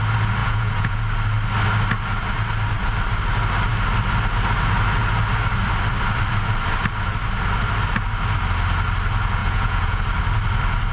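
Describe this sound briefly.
Luscombe light airplane's piston engine and propeller running steadily in level flight, with rushing wind noise on the exterior-mounted microphone.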